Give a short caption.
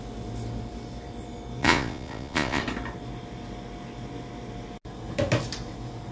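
A few short knocks and clatters of cookware against a flat griddle on a portable gas stove.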